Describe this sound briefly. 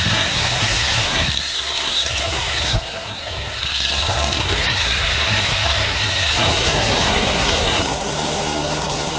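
Utva 66 light aircraft's piston engine and propeller droning, heard from inside the cabin with the door open.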